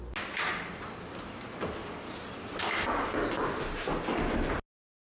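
A series of sharp knocks and clatters, several in quick succession, then the sound cuts off to dead silence just before five seconds.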